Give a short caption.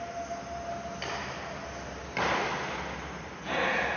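Badminton rackets striking a shuttlecock during a rally in a large echoing sports hall.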